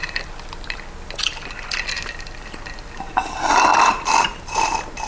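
Small clicks and clinks of a straw and ice in a glass mason jar of lemonade. From about three and a half seconds in, a run of louder sucking and slurping comes through the straw.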